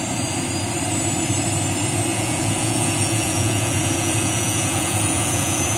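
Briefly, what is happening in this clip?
MD 500E helicopter's Allison 250 turboshaft engine starting up.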